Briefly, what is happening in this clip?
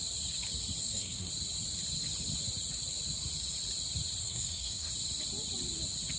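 A steady chorus of night insects chirping.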